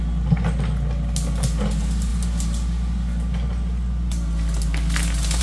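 Compact crawler excavator's diesel engine running steadily, with scattered scrapes and knocks as the bucket works the soil.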